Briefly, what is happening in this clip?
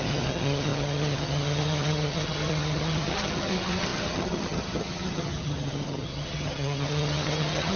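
DJI Phantom quadcopter's motors and propellers buzzing close to the on-board camera, the pitch rising and falling again and again as the drone manoeuvres, over a steady high whine.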